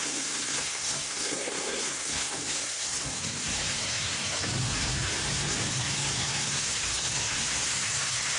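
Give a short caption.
Diced onion and raw chicken pieces sizzling in hot oil in a nonstick frying pan, stirred now and then with a silicone spatula.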